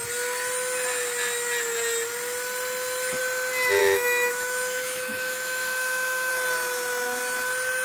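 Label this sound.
rotary tool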